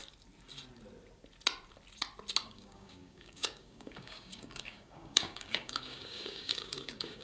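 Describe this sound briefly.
Snow crab legs being cracked and eaten: sharp, irregular snaps and crackles of shell breaking, with soft chewing between.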